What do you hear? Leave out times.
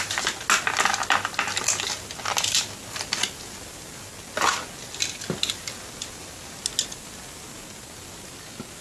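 Clear plastic blister packaging crinkling, crackling and snapping in the hands as a 1:64 diecast car is worked free of it. A few sharp clicks come first.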